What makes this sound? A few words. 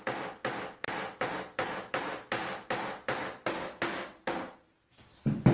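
hammer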